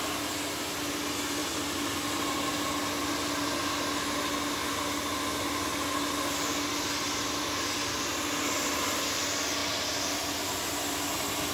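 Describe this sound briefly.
Handheld hair dryer with a concentrator nozzle blowing steadily: an even rush of air with a faint motor hum, as hair is lifted with a round brush.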